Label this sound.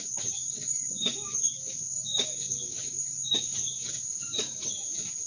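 rooster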